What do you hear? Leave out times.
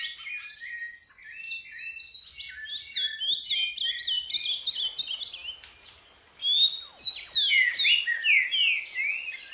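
Several Brazilian wild songbirds singing over one another in a dense chorus of fast chirps, whistles and trills.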